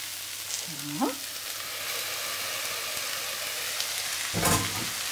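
Onions and cauliflower sizzling steadily in a frying pan while washed millet is tipped in from a metal sieve. About four seconds in, a single loud knock as the sieve is struck against the pan.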